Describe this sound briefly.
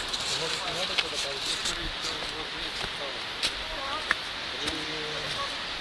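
Footsteps on a forest trail littered with dry leaves, with scattered light crackles and clicks, over a steady outdoor hiss.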